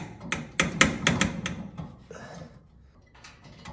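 A quick run of sharp taps and clicks from the old gas heater's pilot assembly and its thin metal tube being handled. The clicks bunch in the first two seconds, with a few more near the end.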